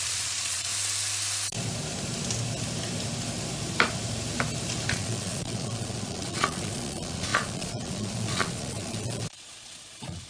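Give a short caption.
Pork sizzling as it fries in a frying pan.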